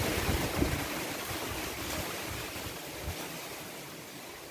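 Wind buffeting the microphone outdoors, with a steady rushing noise; the gusts are strongest in the first second or so and ease off toward the end.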